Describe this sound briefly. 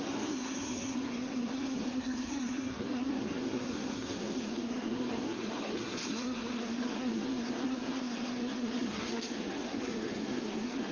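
Kapmix APG M30 anti-smog mist cannon running: its large fan and motor give a loud, steady drone with a strong constant hum and a wide rushing hiss over it.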